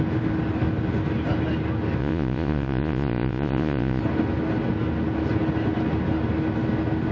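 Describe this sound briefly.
Steady cabin noise of a jet airliner climbing after take-off, heard from a window seat: a dense rumble of engine drone and air rush with a steady hum running through it.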